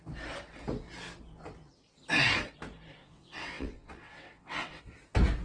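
Hard, heavy breathing and gasping from a man doing Navy Seal burpees, with dull thumps of hands and feet landing on the floor. The loudest thump comes near the end.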